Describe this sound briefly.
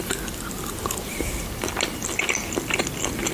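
Close-miked mouth sounds of a person biting and chewing soft processed cheese.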